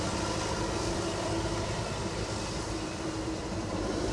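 Kubota rice combine harvester running close by: the engine and threshing machinery make one loud, steady mechanical din with a constant hum under it.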